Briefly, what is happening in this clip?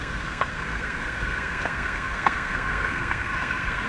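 A horse's shod hooves clopping on a tarmac road at a walk, a steady run of light clicks. Under them runs a steady high hum and a low rumble of wind on the microphone.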